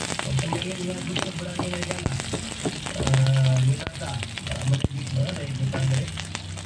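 Pork pieces, sliced onion and garlic sizzling in hot oil in a frying pan, with crackling pops and a wooden spatula stirring against the pan.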